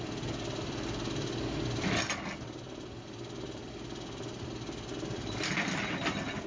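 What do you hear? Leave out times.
Steady low rumble of a running motor, with a few short rustling bursts over it.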